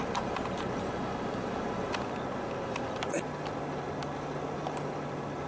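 Steady low noise inside a moving car, with scattered light clicks and knocks from handling the video camera as it is zoomed in. A sharper knock comes a little under three and a half seconds in, after which a low steady hum sets in.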